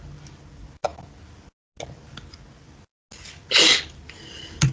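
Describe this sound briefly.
Scattered computer keyboard and mouse clicks as an equation is typed, over a faint hum that cuts in and out.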